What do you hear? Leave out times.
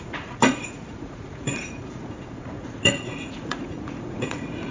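A metal fork clinking and scraping against a plate while twirling noodles: several separate short clinks.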